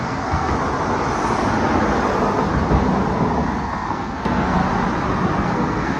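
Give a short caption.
Road traffic noise from a busy road, a steady rumble and hiss that swells as vehicles pass. The background changes abruptly a few times.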